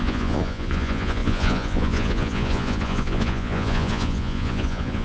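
2020 Rocky Mountain Instinct BC mountain bike ridden down a rough, wet dirt trail. The tyres rumble steadily over dirt and roots, and the bike gives many short knocks and rattles.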